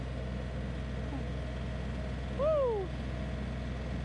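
Tractor engine running steadily. About two and a half seconds in, a short loud cry cuts across it, rising then falling in pitch.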